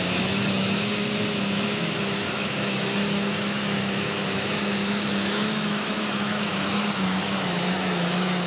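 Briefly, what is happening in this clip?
Light pro stock pulling tractor's turbocharged diesel engine, running at full throttle under load while it drags the weight-transfer sled.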